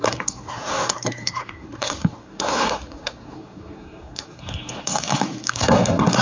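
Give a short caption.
The tape security seal on a cardboard box being slit and torn open with a key, with scraping, crinkling and knocks as the box is handled.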